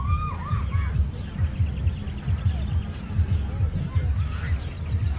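Wind buffeting the microphone in irregular gusts, with a few faint high calls in the background near the start.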